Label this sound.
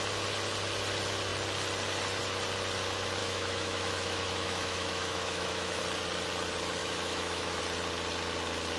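tractor engine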